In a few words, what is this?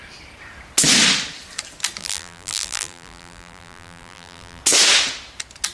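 rifle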